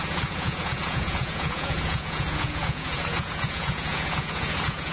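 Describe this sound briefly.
Sawmill engine idling steadily, its low note pulsing evenly with no cut under way.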